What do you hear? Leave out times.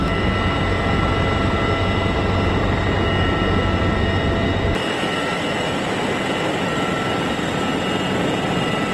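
Cockpit noise of a CH-53E Super Stallion heavy helicopter in flight: a steady drone of turbines and rotors with a high, constant gearbox whine on top. The low rumble jumps louder and drops away abruptly a few times.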